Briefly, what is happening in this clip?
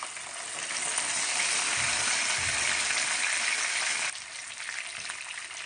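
Koramenu (murrel) fish steaks shallow-frying in hot oil in a pan.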